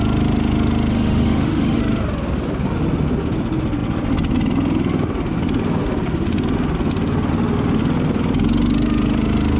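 Tinger Dog Pro tracked motor sled's 13.5 hp Briggs & Stratton four-stroke engine running under way while towing a sled. The engine note wavers up and down in the middle and steadies again about eight seconds in, with a faint whine rising in pitch.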